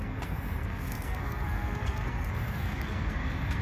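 Steady road traffic noise, a continuous low rumble of passing vehicles with no distinct events.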